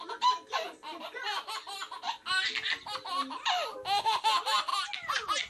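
A baby laughing hard: a long run of short laughs in quick succession, the pitch sliding up and down.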